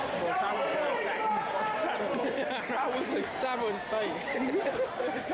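Many people talking at once in a gymnasium crowd, a steady hubbub of overlapping voices.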